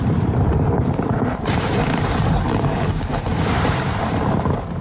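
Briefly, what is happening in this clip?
Soap-soaked waffle car-wash sponges squeezed and kneaded by hand in a tub of thick suds: uneven wet squishing of foam and water, with stretches of hissing foam.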